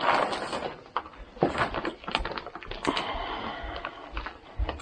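Clear plastic sheeting crinkling and rustling, with small irregular clicks, as a liner-wrapped packer is handled and lifted.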